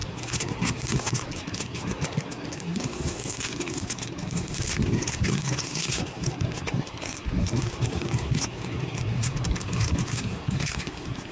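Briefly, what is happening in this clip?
Photocards in clear plastic sleeves being handled and sorted: irregular crinkling of the plastic and light clicks as cards slide and tap against one another.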